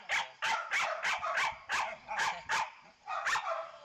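A dog barking rapidly, about three barks a second in a steady run, with a short break and then two more barks near the end.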